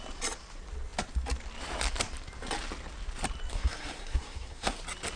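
Irregular snapping, rustling and knocking of leaves, stems and soil as arrowroot plants are dug up and handled, over a low rumble on the microphone.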